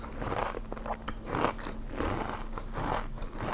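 Close-up crunching and chewing of a mouthful of chocolate frosted corn flakes with marshmallows: a steady run of crunches, about two a second. The flakes are unusually hard, "super crunchy, like bad crunchy."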